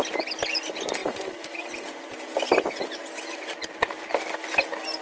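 Plastic and bubble-wrap packaging crinkling and rustling as it is handled and pulled open, in small scattered crackles with a few sharper clicks, over a faint steady hum.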